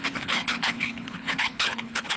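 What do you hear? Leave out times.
Hand file rasping on the steel bracket of a knife-sharpener clamp, in runs of rapid strokes with short pauses.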